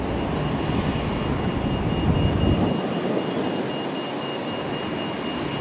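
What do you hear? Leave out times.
Boeing 747-8 freighter on final approach.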